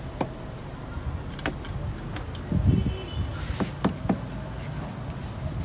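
Small metal trowel scraping and knocking in potting soil in a raised planter, loosening the soil: an irregular scatter of clinks, scrapes and dull thumps, busiest about two and a half seconds in.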